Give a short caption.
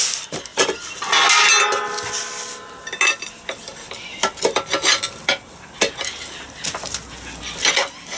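Metal clinks, knocks and scraping as a Land Rover R380 gearbox casing is rocked and lifted off its gear shafts.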